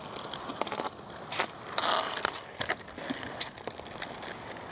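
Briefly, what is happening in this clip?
Inline skate wheels rolling over rough asphalt close by, with scattered sharp clacks of a hockey stick and ball on the pavement.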